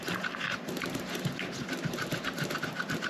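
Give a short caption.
A small screw being driven by hand into a plastic RC-truck hub.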